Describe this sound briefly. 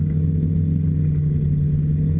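Snowmobile engine running at a steady speed while the machine travels along a snowy trail, a loud, even drone.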